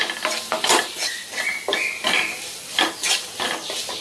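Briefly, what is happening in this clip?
Wooden spatula stirring mashed boiled potato into fried onion masala in a nonstick kadai, with irregular scrapes and knocks against the pan.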